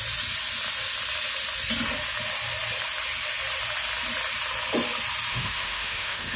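Kitchen tap running into a stainless steel sink: a steady hiss of water, with a light knock about five seconds in.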